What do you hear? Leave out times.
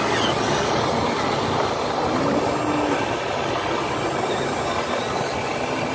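Radio-controlled model Cat 336D excavator and dump truck running as the excavator digs.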